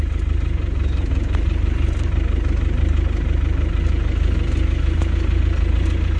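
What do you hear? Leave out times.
Engine and drivetrain of an off-road 4x4 driving slowly, heard from on board as a steady low rumble.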